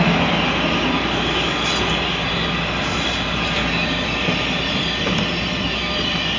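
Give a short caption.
NJ Transit Multilevel double-deck passenger coaches rolling past a station platform at close range. The wheels on the rails make a steady rumble.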